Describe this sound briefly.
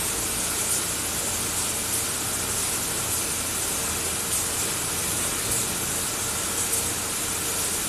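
Water pouring steadily from a waterfall basin faucet's open spout over a constant machine hum from the test rig.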